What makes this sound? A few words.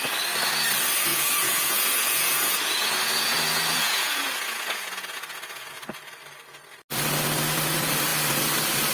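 band saw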